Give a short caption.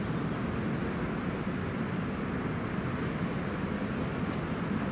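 Steady outdoor noise of wind and the Brenta river's flowing water.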